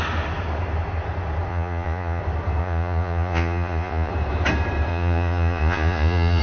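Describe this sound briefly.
EMD SD40-2 diesel locomotive with a 16-cylinder engine rumbling past at low speed, growing louder as it nears.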